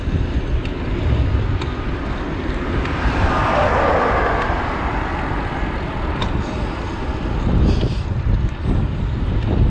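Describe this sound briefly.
Wind rumbling on the microphone of a moving bicycle.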